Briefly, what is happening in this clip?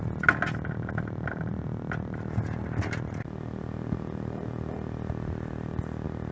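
Small metal parts and hand tools being handled on a workbench: scattered clicks and clinks.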